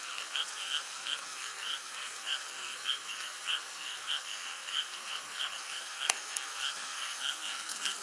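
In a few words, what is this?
frog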